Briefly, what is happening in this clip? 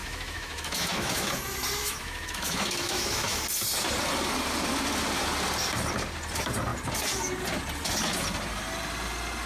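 Automated side-loader garbage truck working its arm: the natural-gas engine runs under a whine of hydraulics that rises and falls in pitch as carts are grabbed, lifted and dumped.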